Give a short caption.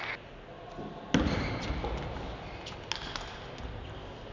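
Table tennis rallies: a celluloid-type ball clicking sharply off the rackets and the table in quick exchanges, with a few heavier knocks.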